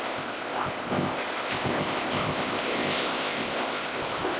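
Wind blowing across the microphone in irregular gusts, over the steady hiss of a choppy sea.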